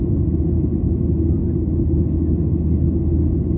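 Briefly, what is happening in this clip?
Steady cabin noise of a Boeing 737-700 in flight: a constant low rumble of the jet engines and rushing air, unchanging throughout.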